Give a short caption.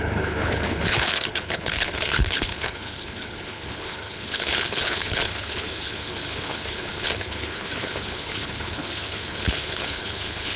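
Shark DuoClean Lift-Away vacuum running over carpet and sucking up spilled granules and beads.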